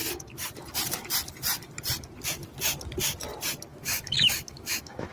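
A pet parrot gives one short chirp near the end, rising in pitch. Under it, a soft hiss repeats about three times a second.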